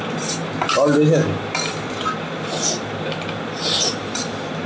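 Metal spoon clinking and scraping against a stainless steel plate as rice is scooped up, with several sharp clicks spread through.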